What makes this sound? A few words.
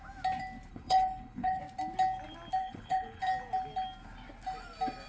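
bell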